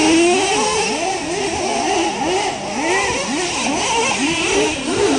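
Several 1/8-scale two-stroke nitro RC truck engines racing, their whining pitch rising and falling over and over as each one throttles up and lifts off, the engines overlapping one another.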